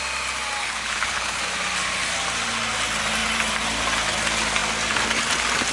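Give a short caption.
Volvo 940 hearse's engine idling steadily, its pitch drifting up and down slightly.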